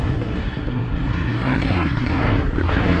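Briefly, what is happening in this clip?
Motocross dirt bike engine being ridden hard, revs climbing and dropping over and over as the throttle opens and closes.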